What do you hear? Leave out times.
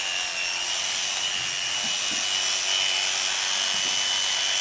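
Electric sheep shears buzzing steadily while a fleece is clipped off. Sheep and goats in the pen bleat again and again over the hum.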